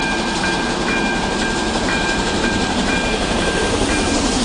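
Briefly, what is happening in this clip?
Steam locomotive hauling a passenger train, its running and exhaust noise steady.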